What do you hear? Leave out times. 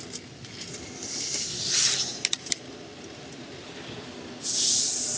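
City street traffic heard from a moving bicycle: cars and vans passing with a steady low rumble, over frequent light rattles and clicks.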